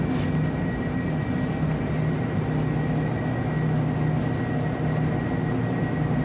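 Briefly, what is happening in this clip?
Black marker being written across a T-shirt to sign it: faint, scattered scratchy pen strokes over a steady low room hum.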